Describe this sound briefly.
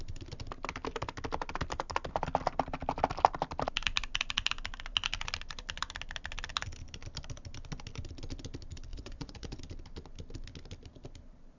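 Steady typing on a Corne Cherry V3 split keyboard with Kailh Midnight Silent V2 tactile switches and ceramic Cerakey keycaps. The keys give a weighty, muffled "koto-koto" sound with hardly any high-pitched clack.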